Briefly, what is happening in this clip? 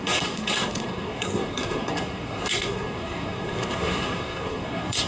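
Lumps of forge coal clinking and crunching as a hot steel piece is buried in the fire to anneal, with sharp clicks of metal over a low steady hum.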